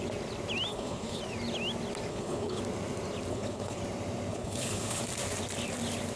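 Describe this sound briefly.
Scattered short bird chirps over a steady low background rumble.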